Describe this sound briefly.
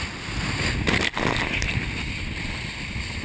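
Wind buffeting a GoPro microphone over the rush of water as a small boat runs through choppy seas.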